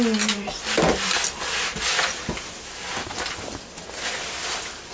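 Hands kneading and scraping through damp sand-and-clay substrate in a plastic tub, with scattered scratchy rustling. A short voice sound opens it, and a sharp knock comes about a second in.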